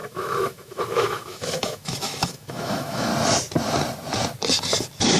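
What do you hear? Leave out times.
Irregular scraping and rubbing of hands and fingers handling the phone close to its microphone as it is moved.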